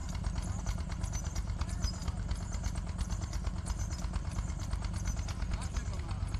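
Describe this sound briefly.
Steady low rumble of wind buffeting the microphone.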